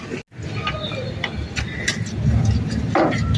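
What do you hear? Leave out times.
A few knocks as dough is kneaded in a steel bowl.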